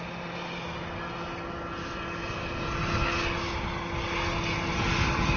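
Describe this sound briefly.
Radio-control scale Eurocopter EC120 model helicopter flying past, a steady whine with a rotor sound that grows louder as it comes closer.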